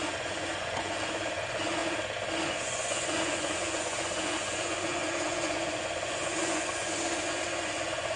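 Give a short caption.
Wood lathe running steadily while sandpaper is pressed against a spinning wooden ball, giving a humming tone that comes and goes in short pulses.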